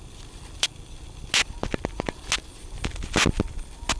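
Irregular sharp clicks and short crackling pops, spaced unevenly, with a close cluster about three seconds in, over a low rumble.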